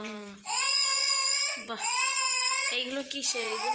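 Baby crying in long, high wails, about one a second, three in a row.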